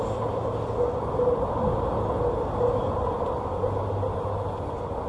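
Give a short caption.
A train running by.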